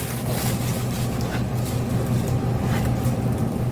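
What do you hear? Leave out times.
A steady low hum, with scattered small clicks and scrapes of a plastic spoon scooping rice, and the sounds of someone chewing.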